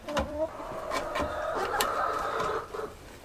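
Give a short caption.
Chickens clucking and calling in the coop.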